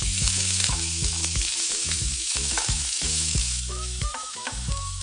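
Onions frying in a really hot, lightly oiled pan, sizzling steadily while a spatula stirs them.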